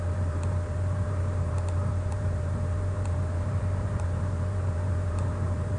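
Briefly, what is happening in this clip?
Steady low electrical hum with a thin constant higher tone and a light hiss, the background noise of the recording setup.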